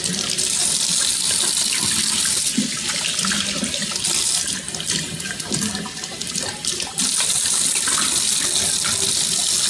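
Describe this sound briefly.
Kitchen faucet running into a stainless-steel sink while a glass beer bottle is rinsed and rubbed by hand under the stream.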